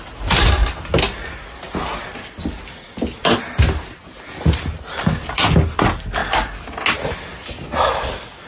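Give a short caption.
An irregular run of knocks, thuds and clicks from a wooden door being handled and pushed open, with handling noise close to the microphone.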